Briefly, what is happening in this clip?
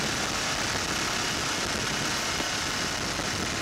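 Motorcycle engine running steadily at low road speed, mixed with a constant rush of wind and road noise.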